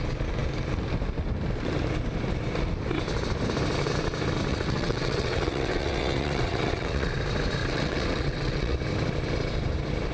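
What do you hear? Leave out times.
Kawasaki Ninja 150 two-stroke motorcycle engine running at riding speed, with other motorcycles of the group close by and wind rushing over the microphone.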